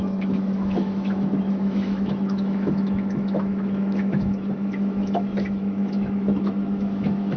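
A boat's motor running steadily with an unchanging hum, with light scattered clicks over it.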